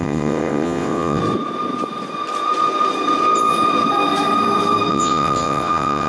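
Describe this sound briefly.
Steam locomotive approaching slowly.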